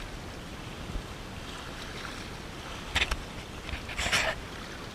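Small waves lapping on a pebble and rock shoreline over a faint steady hiss, with a couple of brief splashes about three and four seconds in.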